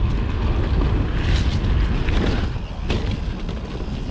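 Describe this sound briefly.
Riding noise from an Intense Sniper T Pro mountain bike on a trail: wind rumbling over the action camera's microphone, tyres rolling, and scattered clicks and rattles from the bike.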